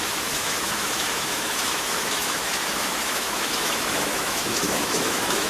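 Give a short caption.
Heavy rain falling steadily.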